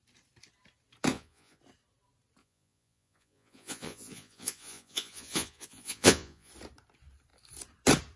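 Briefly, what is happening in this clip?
Plastic VHS clamshell cases being handled: sharp plastic clicks and knocks with rustling. A few clicks come first.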